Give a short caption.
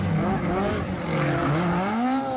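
Drift cars' engines revving hard.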